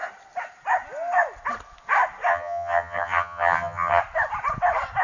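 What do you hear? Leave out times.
A pack of hunting dogs barking and yelping at a wild boar they have brought to bay, several dogs at once in a rapid, unbroken run of short, overlapping barks.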